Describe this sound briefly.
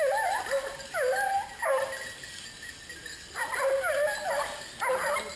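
A pack of hunting hounds giving tongue (baying) on a wild boar's scent during a boar-hunting hound trial.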